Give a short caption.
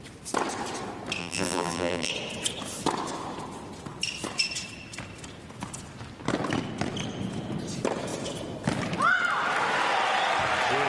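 A long tennis rally on an indoor hard court: racket strikes and ball bounces in a steady back-and-forth rhythm, with short high squeaks between hits.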